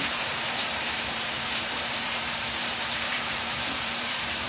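Chips frying in a pan on a gas stove: a steady sizzle, with a low hum underneath.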